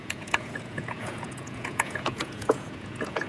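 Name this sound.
hand tools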